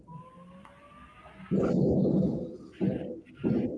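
Aerial fireworks exploding, heard through window glass as muffled low booms: a long rumbling one about two seconds in, then two shorter ones near the end. A faint rising whistle comes before the first boom.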